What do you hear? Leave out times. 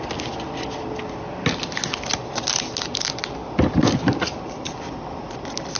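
A foil trading-card pack wrapper crinkling and tearing in bursts as it is opened, with cards rustling. There are two soft thumps.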